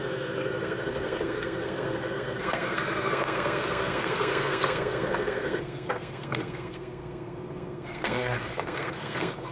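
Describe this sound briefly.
Portable inkjet printer working through a print job.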